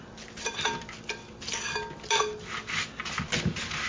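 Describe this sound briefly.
Cinnamon-coated sweet potato and apple chunks being pushed out of a glass bowl onto a metal sheet pan: a run of soft knocks and rattles as the pieces drop, with a few short ringing clinks of glass and metal.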